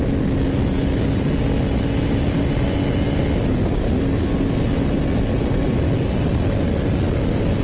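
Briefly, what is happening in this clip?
Sport motorcycle engine running at a steady cruise.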